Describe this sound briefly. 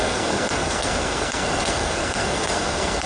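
Sperm whale echolocation clicks picked up by a deep-sea hydrophone.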